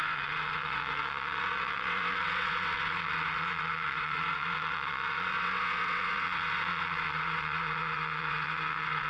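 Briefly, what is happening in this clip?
Motorcycle engine running hard at track speed, held at a steady pitch.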